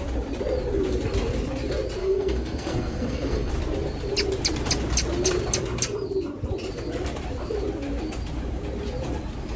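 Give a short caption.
A flock of domestic pigeons cooing steadily, many birds at once.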